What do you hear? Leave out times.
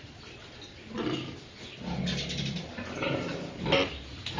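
Pigs grunting on and off.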